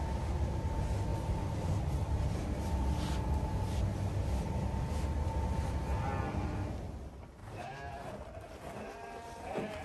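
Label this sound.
sheep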